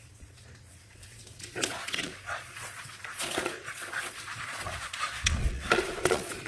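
English bulldog puppies rummaging in and chewing a plastic basket: irregular clicks and rattles of plastic, with the puppies breathing noisily. There is a dull bump a little before the end.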